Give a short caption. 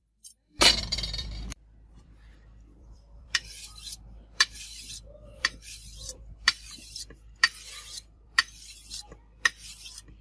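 Hand-held sharpening stone drawn along the edge of a steel sword blade.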